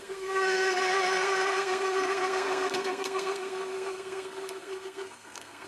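Lathe tool cutting a spinning steel workpiece and ringing with a steady pitched chatter. The ring starts just after the beginning, dies away about five seconds in and comes back near the end, with two sharp clicks around the middle.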